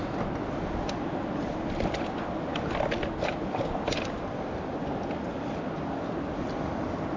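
Live tilapia and a mesh landing net being handled on river cobbles: a few sharp clicks, knocks and slaps between about one and four seconds in, over a steady rush of background noise.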